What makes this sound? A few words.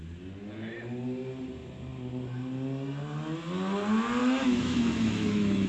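motorcycle engine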